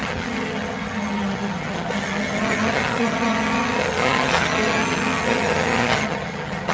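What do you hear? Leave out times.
Turbocharged BMW S14B20 two-litre four-cylinder engine of a race car heard from inside the cockpit, driven hard, repeatedly rising and falling in pitch as it goes up and down through the gears, with short sharp cracks at several points.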